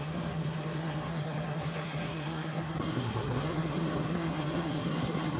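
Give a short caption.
Fire trucks' diesel engines running steadily at the scene, a deep continuous hum under a wash of noise.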